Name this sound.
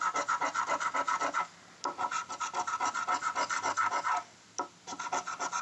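scratch-off ticket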